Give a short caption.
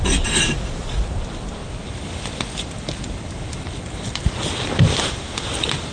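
Cookware and utensils clinking and knocking.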